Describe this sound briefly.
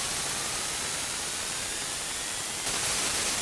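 Steady static hiss from a spacecraft descent microphone recording, which the narration gives as the Phoenix lander's audio of its entry into the Martian atmosphere.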